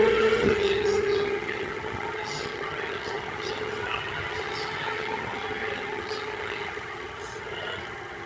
Jacksons Ln, Scarborough, UK - gold cup 2022 ... 600 practice ...
the steve henshaw gold cup 2022 ... 600 group two practice ... dpa 4060s clipped to bag to zoom h5 ...